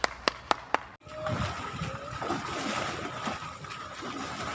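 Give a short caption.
Small sea waves splashing and sloshing against the shore, in a continuous wash with irregular surges.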